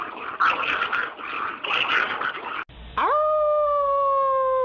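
A small short-coated dog howling: one long howl that rises quickly about three seconds in, holds its pitch, then sags slightly at the end. Before it, an irregular noisy stretch with short bursts.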